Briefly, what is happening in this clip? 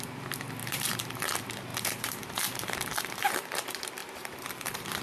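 Foil wrapper of a Panini Threads basketball card pack being torn open and crinkled as the cards are pulled out.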